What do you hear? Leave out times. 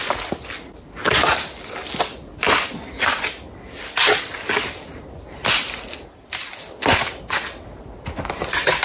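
Soil being shovelled and packed into a raised bed.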